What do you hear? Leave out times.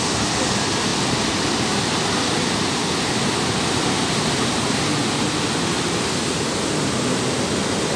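A normally dry rocky ravine in flood: muddy floodwater rushing over rocks in a steady, loud, unbroken rush.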